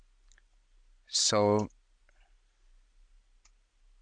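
A few faint, scattered computer keyboard clicks as a formula is finished and entered, with one short spoken word about one and a half seconds in.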